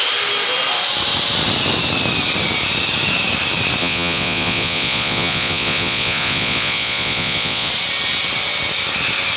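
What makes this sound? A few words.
wall chaser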